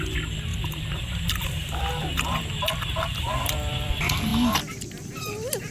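Farm fowl calling a few times in short pitched calls, one gliding up and down near the end. Several sharp clicks of snail shells knocking together close by, the loudest about two and a half seconds in.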